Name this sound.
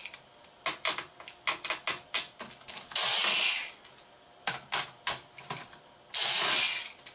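electric screwdriver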